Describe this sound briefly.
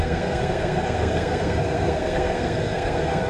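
Aerial cable-car cabin running along its cable: a steady mechanical hum with several held tones.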